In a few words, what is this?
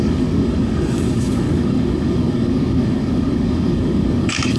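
mouse parts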